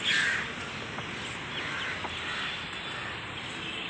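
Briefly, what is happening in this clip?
Crows cawing repeatedly, with smaller birds chirping, over steady outdoor background noise.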